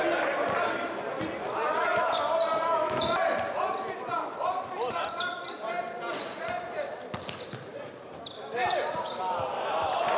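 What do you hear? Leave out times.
Game sound from an indoor basketball arena: a basketball bouncing on the hardwood court, with sharp knocks and voices calling out in the echoing hall.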